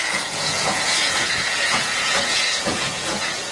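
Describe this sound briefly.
Steam locomotive hissing steam and working away with a run of repeated exhaust beats, slowly growing fainter as it draws off down the line.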